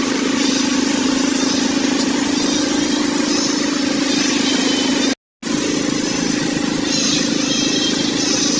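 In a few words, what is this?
background hum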